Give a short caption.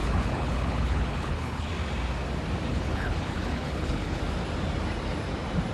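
City street traffic: vehicle engines running and passing.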